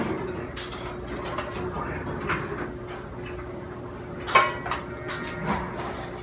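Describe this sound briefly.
Kitchen handling sounds: bowls and utensils clinking and clattering on a counter, with cupboard doors knocking, as scattered sharp clacks throughout. A steady low hum runs underneath.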